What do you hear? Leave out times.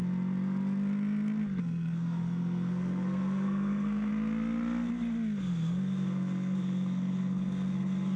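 Motorcycle engine heard from the bike the camera rides on, accelerating through the gears.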